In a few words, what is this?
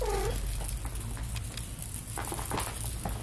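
rustling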